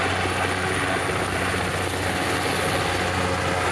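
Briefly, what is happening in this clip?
Helicopter hovering overhead with a load cable hanging below, its rotor and engine running steadily. The sound is a loud, even deep thrum with a thin high whine above it.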